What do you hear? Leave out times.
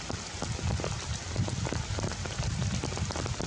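Steady rain falling on forest leaves: a dense, even patter of drops.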